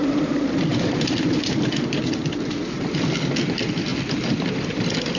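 Strong wind blowing with a steady low rush. From about half a second in, many quick sharp crackles and rattles sit on top of it.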